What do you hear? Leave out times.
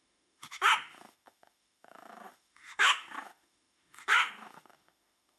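Yorkshire terrier barking.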